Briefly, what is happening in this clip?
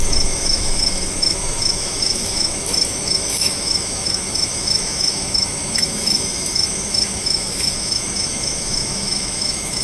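Crickets chirring steadily.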